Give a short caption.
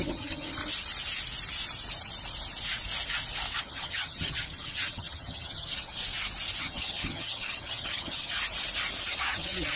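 Hand scrubber rubbing over an Asian elephant's wet trunk skin in quick repeated strokes, with water splashing.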